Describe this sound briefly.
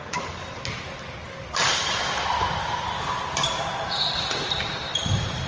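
Badminton rackets striking shuttlecocks in a series of sharp hits.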